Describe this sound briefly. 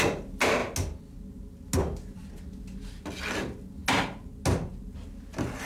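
Wood-on-wood knocks, about seven, irregular and sharp.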